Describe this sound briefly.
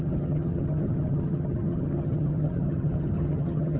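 Steady airliner cabin drone in flight: jet engine and airflow noise, unbroken and loud, with a few faint clicks scattered through it.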